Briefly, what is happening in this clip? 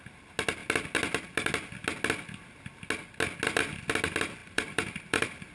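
Aerial fireworks going off in a rapid, continuous barrage: dense clusters of sharp bangs and pops.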